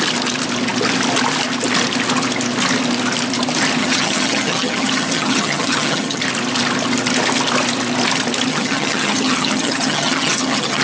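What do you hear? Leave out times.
Magic Chef 20-pound washer agitating during its rinse, water sloshing and swishing in the tub over a steady hum.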